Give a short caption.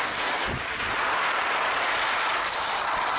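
Steady rushing hiss of skiing downhill through fresh powder, picked up by a helmet-mounted camera: wind over the microphone and skis running through the snow.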